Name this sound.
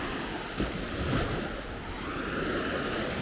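sea waves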